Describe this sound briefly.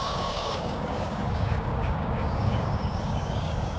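ARRMA Notorious RC truck's brushless motor, on a 4S LiPo, whining as it revs up and down several times while the truck is driven, over a steady low rumble.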